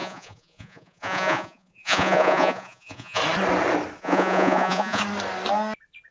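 Immersion (stick) blender run in five short bursts, puréeing cauliflower florets and egg in a plastic bowl. The motor hum rises slightly in pitch during the last, longest run, then cuts off abruptly near the end.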